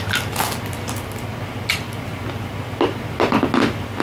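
A few faint, sharp clicks in a quiet room: one a little under two seconds in, then a quick cluster of about five near the end.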